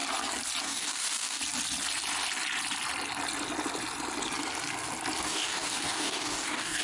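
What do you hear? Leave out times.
A garden hose pouring a steady stream of water into a plastic bucket, splashing and filling it up over the rotting heads inside to start water maceration.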